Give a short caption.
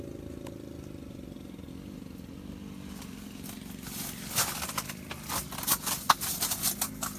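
A steady low mechanical hum throughout.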